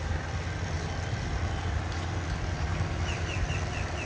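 Wind buffeting the microphone as a steady, rough low rumble. From about three seconds in, a bird gives a run of short, falling chirps, about three a second.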